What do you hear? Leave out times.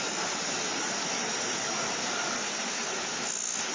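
San Jui straight knife grinder's abrasive wheel grinding the edge of a long steel blade as the head travels along it: a steady grinding noise over the machine's running.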